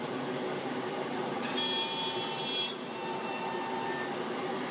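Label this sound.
CNC router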